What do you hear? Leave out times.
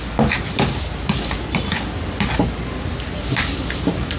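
Metal spoon stirring a thick paste in a small glass bowl, clinking and ticking against the glass at irregular intervals.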